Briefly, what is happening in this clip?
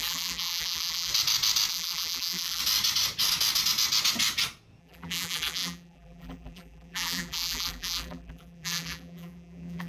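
Female common iora giving harsh, fast-pulsing rattling "konslet" calls.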